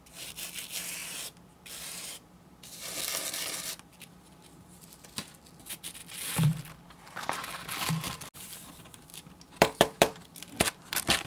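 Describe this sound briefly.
Coloured craft sand poured and spread across a paper sand-art sheet with a plastic spoon, hissing in several bursts.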